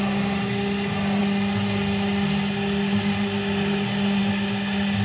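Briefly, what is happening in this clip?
CNC router spindle running steadily while a tapered V-bit cuts a pocket into an end-grain wood board, giving a constant motor hum with cutting noise.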